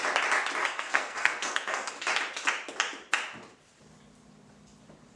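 A small audience applauding, the clapping dying away about three seconds in and leaving a faint low hum.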